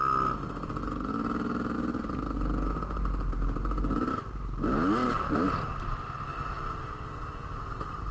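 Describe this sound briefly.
Dirt bike engines running under way, revving up and easing off several times, with steady rushing noise from the moving bike.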